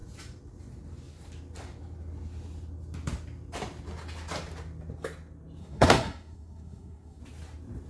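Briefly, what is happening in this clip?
Scattered light knocks and clicks.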